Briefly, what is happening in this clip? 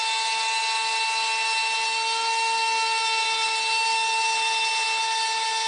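High-speed router spindle on a CNC router running with a steady high whine while its bit mills a shallow groove into fiberboard.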